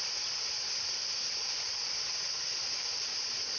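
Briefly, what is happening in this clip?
Steady rush of flowing water, as of a stream or small waterfall, with a constant high hiss and no breaks or changes.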